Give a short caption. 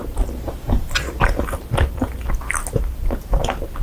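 Close-miked eating of cinnamon rolls: biting and chewing, with many small crunches and crisp clicks at irregular intervals.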